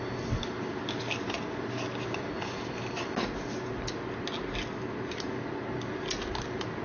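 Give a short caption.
Scattered light clicks and taps of 3D-printed plastic parts and a small speaker driver being handled and fitted together by hand, over a steady low hiss.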